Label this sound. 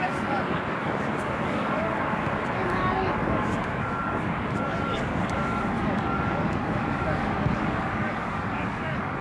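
referee whistle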